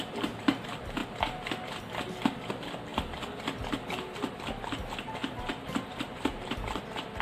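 A lidded jar of whipping cream shaken hard by hand, knocking about four times a second. The cream has broken, and the separated butter thuds inside the jar with each shake.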